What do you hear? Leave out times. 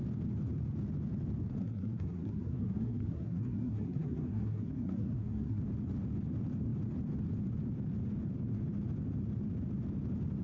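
Cabin noise of an Airbus A330-300 on its takeoff roll: a steady low rumble from the Rolls-Royce Trent 700 engines at takeoff thrust and the wheels rolling on the runway, heard from a seat over the wing.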